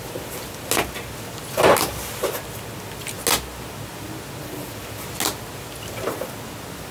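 Rigid plastic trading-card holders clicking and tapping against each other as a stack of cards is flipped through by hand: a handful of short, faint clicks spaced about a second apart, over near silence.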